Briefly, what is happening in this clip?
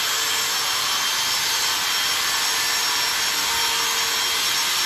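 A machine running steadily.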